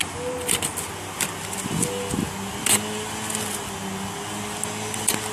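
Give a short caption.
Blue painter's masking tape being peeled off a car's front bumper and grille by hand and crumpled: irregular sharp crackles and rips. A low steady hum runs underneath through about the first two-thirds.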